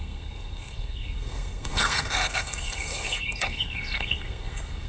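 A cast with a baitcasting reel: a whirring rush of the spool paying out line about two seconds in, lasting just over a second, then a sharp click as the reel is engaged. Birds chirp throughout.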